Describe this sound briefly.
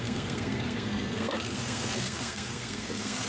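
Vegetables sizzling as they are stir-fried in a wok over a high gas flame, with the steady rush of the burner. A metal wok ladle scrapes and clacks sharply against the wok several times.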